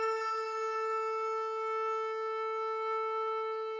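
One long, steady blown note of a conch shell (shankh), sounded as the call that opens an aarti, held at one pitch with a faint high shimmer above it.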